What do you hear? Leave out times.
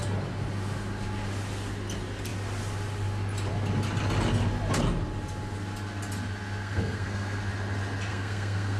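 Schindler passenger elevator travelling, with a steady low hum from the car and a few knocks and clunks along the way.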